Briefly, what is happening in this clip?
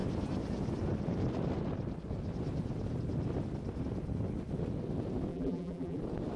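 Strong wind blowing across the microphone: a loud, steady rush with heavy low rumble, changing character a few times.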